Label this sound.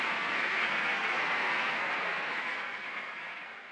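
applause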